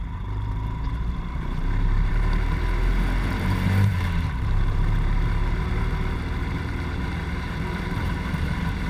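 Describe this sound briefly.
Honda Dax 70's small four-stroke single-cylinder engine running under way.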